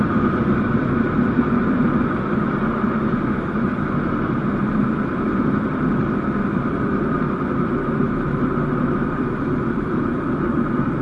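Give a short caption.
Cessna 172's piston engine and propeller running at low power, heard inside the cockpit as a steady drone that slowly gets quieter.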